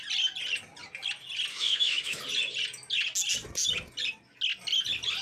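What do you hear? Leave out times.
Caged budgerigars chattering and warbling, a fast, dense stream of high chirps with only a few short breaks.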